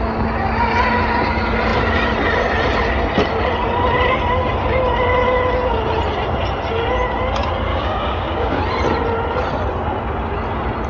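Electric motor and gear whine of an RC scale rock crawler (Vanquish VS4-10) crawling over rocks, the pitch wavering up and down with the throttle. A single sharp click about three seconds in.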